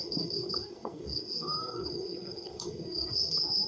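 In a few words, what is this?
insect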